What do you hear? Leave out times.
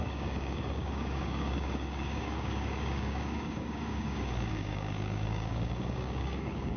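Sonalika DI 750 III RX tractor's diesel engine running hard and steadily, its note rising and falling a few times as it works to pull the tractor and trailer out of deep mud.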